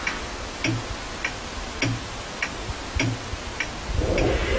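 Clock ticking steadily, an even tick-tock at a bit under two ticks a second.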